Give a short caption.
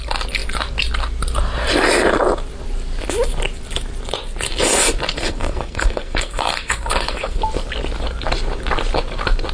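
Close-miked chewing and biting of sauce-glazed chicken wings, with a dense run of wet mouth clicks and smacks. A few longer, louder rasping noises come through.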